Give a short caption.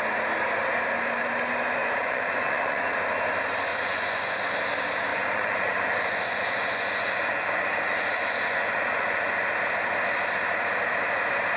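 British Rail Class 56 diesel-electric locomotive's 16-cylinder engine running steadily as the locomotive moves slowly past.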